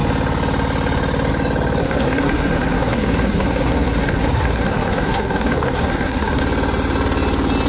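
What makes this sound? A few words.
baler engine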